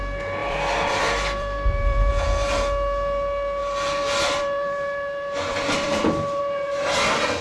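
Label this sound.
siren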